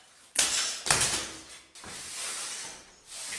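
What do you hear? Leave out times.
Loose lime plaster being picked off a ceiling, with pieces dropping and knocking on the floor.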